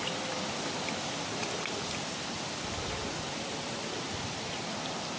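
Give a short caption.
Steady hiss of outdoor background noise, even and without any clear pitch.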